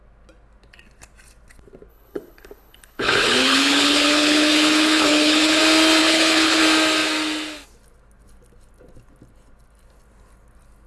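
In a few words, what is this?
blender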